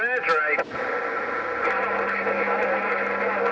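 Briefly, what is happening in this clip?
Garbled, overlapping voices of distant stations coming through the President HR2510 radio's speaker on 27.085 MHz, thin and narrow-sounding.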